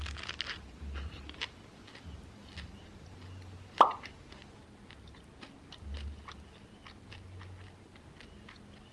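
A flaky chocolate-topped pastry being torn apart by hand and eaten: crust crackling and rustling in scattered small clicks, with one sharp, louder crackle about three and a half seconds in.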